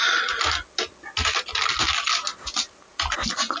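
Typing on a computer keyboard: keys clicking in quick, irregular runs, with a brief pause about three seconds in.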